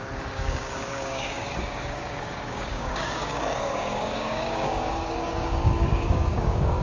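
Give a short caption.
Skytech H101 RC speedboat's battery-powered electric motor whining as it runs across the water.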